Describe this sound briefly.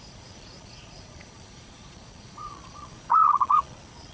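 Zebra dove (perkutut) cooing.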